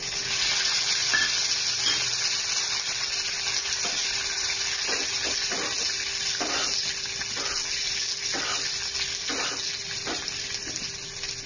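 Dried red chilli pieces and curry leaves dropped into hot ghee in a small tempering pan: a sizzle that starts suddenly and slowly eases, with a metal spoon scraping and knocking the pan several times as it is stirred.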